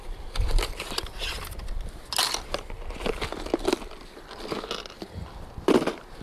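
Rummaging through a fabric backpack: cloth rustling, a plastic bag crinkling and irregular clicks of gear being handled, with one louder knock about five and a half seconds in.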